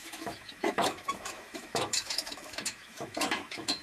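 Hands handling the metal drum and lid of a chainsaw-driven ore sample mill with the saw not running: irregular clicks, scrapes and a few sharp clanks, two about a second in, one at two seconds and two more past three seconds.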